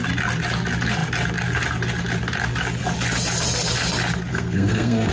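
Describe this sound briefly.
A metal spoon stirring a thin sauce in a ceramic bowl, clinking quickly and repeatedly against the bowl, over a steady low hum.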